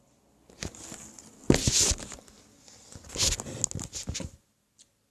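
Handling noise of a phone camera being moved and set in place: a light knock, then a couple of short rustling, scuffing bursts on the microphone, after which the sound cuts out to dead silence near the end.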